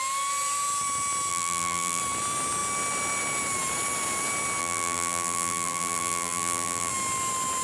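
A 2-inch pneumatic air sander running at speed while sanding a bare wooden chair seat: a steady high whine over a rushing noise, its pitch wavering slightly.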